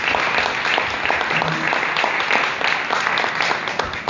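A small audience applauding, with many separate hand claps heard. The clapping cuts off suddenly at the very end.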